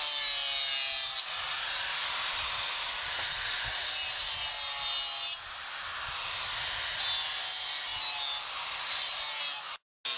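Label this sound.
angle grinder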